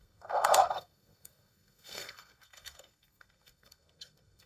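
Hands fitting bolts and parts onto the water pump housing of a Citroën BX engine: a brief louder rustle about half a second in, then scattered light metal clicks and taps.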